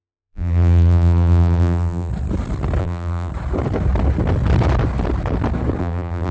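Road and engine noise of a moving vehicle heard from inside, a steady deep rumble with wind buffeting the microphone, starting about half a second in.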